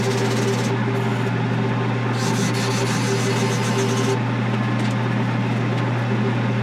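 Grizzly G0462 variable-speed wood lathe running with a steady motor hum while a hand-held turning tool cuts into the spinning wood blank, a continuous scraping hiss as shavings fly off.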